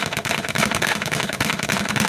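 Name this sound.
knocks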